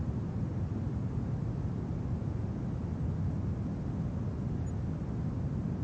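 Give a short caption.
Steady pink noise for sleep: an even, unchanging hiss weighted toward the low end, with no breaks or changes.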